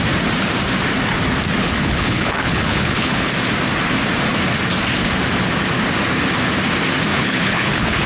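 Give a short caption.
Heavy typhoon rain pouring steadily onto a wet paved street, a constant hiss of drops hitting the asphalt.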